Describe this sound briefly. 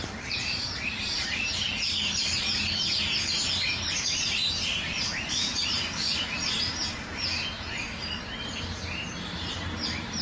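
Many small birds chirping and twittering together, a dense, continuous chorus of short high calls.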